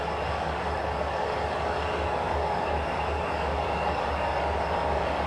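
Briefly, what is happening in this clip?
Diesel freight train powered by EMD SD35, SD40-2 and SD45 locomotives running in a steady rumble with a low engine hum and a few faint steady high tones.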